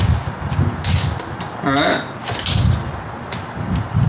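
Several sharp little clicks and taps of a plastic sour cream tub and a utensil being handled on a stone kitchen countertop.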